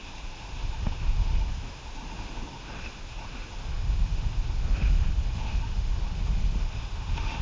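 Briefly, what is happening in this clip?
Sea water lapping and washing against jetty rocks.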